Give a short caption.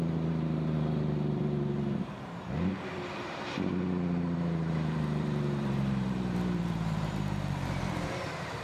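Heavy diesel road-train engines.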